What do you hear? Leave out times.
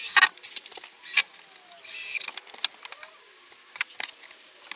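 Irregular clicks, taps and short scraping rattles of softwood battens and clamps being handled and fitted into a cabinet frame, with several louder bursts of knocking and scraping spread through the stretch.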